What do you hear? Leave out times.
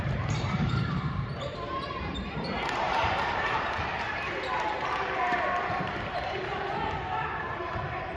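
Basketball bouncing on a hardwood gym floor during play, with shouting and chatter from players and spectators, all echoing in the large gym.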